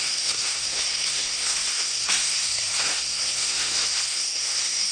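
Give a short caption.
Insects droning steadily at several high pitches.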